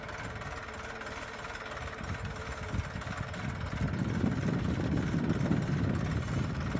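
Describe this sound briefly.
Tractor engine running steadily under load while pulling a tine cultivator through the soil.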